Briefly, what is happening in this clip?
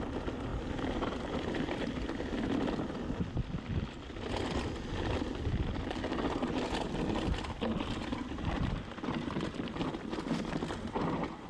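Mountain bike rolling down a rough, rocky trail: tyres crunching over stones, with a constant clatter of rattles and knocks from the bike.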